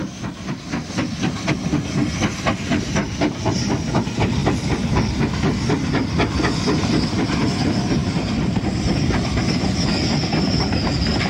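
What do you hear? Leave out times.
Steam locomotive hauling a passenger train: rapid, even exhaust beats over steam hiss and the running of the coaches on the rails.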